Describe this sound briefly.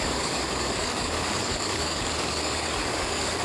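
River water pouring over a low weir and rushing between rocks: a steady, unbroken rushing that stays level throughout.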